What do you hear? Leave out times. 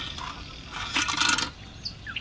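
Small birds chirping in runs of short, quick, falling notes, with metallic clinks and clattering from a hanging steel pan, its chains and its lid being handled.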